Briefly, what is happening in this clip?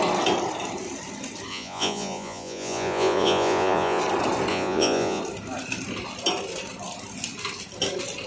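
Pillow-type fruit packaging machine running.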